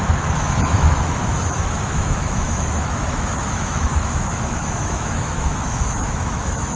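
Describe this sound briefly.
A steady, high-pitched chorus of insects, crickets or katydids, running without a break, over a low rumbling noise.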